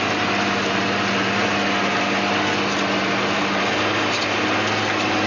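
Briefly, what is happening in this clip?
John Deere 8100 tractor's six-cylinder turbo-diesel engine running steadily at about 1,760 rpm, heard from inside the cab while it pulls a disk ripper through the field.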